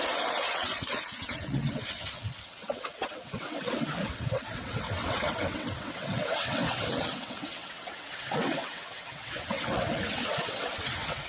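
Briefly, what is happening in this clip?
River water splashing and sloshing as an Asian elephant bathes, swinging and dipping her trunk and heaving through the shallows.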